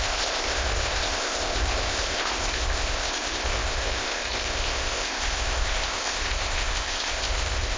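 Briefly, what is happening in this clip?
Background soundscape of a guided meditation.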